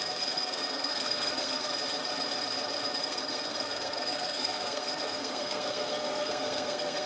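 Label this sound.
metal lathe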